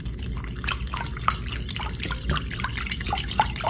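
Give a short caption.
A spoon stirring yeast, sugar and warm water in a glass bowl.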